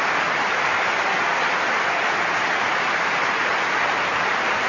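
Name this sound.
audience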